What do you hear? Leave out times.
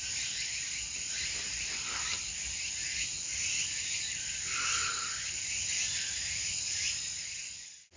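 A chorus of crickets and other insects chirring, with one steady high trill held throughout and rapid chirping around it.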